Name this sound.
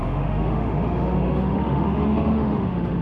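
jet engine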